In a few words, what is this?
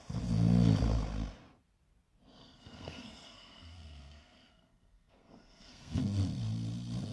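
dog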